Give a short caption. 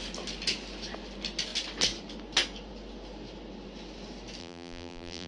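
A Korean Jindo and a bichon–schnauzer mix play-fighting: irregular clusters of scuffling and short dog vocal sounds.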